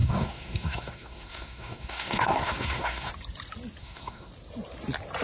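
Bare feet wading and sloshing through shallow muddy water, with irregular small splashes.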